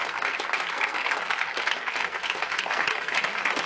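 Studio audience applauding: a dense, even patter of many hands clapping.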